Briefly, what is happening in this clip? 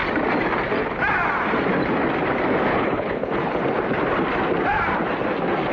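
Stagecoach and horse team galloping in, a steady clatter of hooves and rolling wheels with a few shouts.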